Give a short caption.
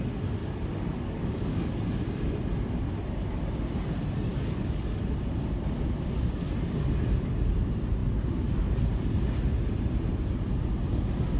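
Freight train of container flat wagons rolling past close by: a steady rumble of steel wheels on the rails.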